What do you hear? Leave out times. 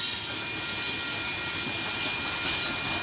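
Union Pacific freight train rolling past, its wheels clattering on the rails with a steady high squeal.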